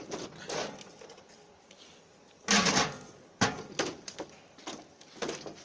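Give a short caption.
Irregular clattering knocks of the metal lid and drum of a dry garlic peeling machine being handled.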